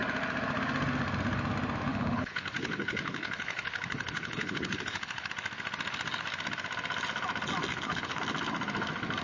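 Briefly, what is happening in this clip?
Kubota single-cylinder diesel walking tractor running hard as it hauls a trailer loaded with sacks of rice, its engine speed rising and falling.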